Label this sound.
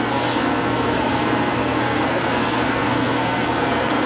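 room hum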